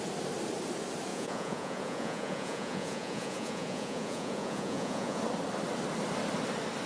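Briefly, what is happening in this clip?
Ocean surf washing onto a sandy beach, a continuous rushing noise, with wind buffeting the microphone.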